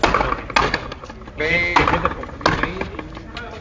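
Frontenis rally: a hard rubber ball cracking off strung rackets and the fronton wall, four sharp hits, the first pair about half a second apart and the second pair just over a second later.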